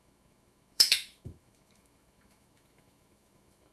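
A training clicker clicked once, a sharp double click of press and release, marking the dog's hold of the dumbbell; about half a second later a dull thump as the dumbbell drops onto the carpet.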